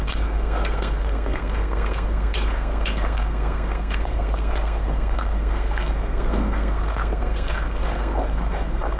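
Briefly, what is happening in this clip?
Close-miked eating sounds: wet chewing and lip smacks of fried rice and boiled egg curry eaten by hand, with fingers squishing and mixing rice on steel plates, as many small scattered clicks over a steady low hum.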